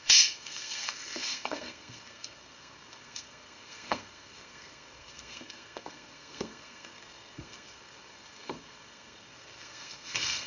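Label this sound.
trim router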